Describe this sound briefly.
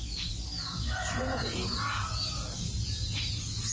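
Small birds chirping faintly.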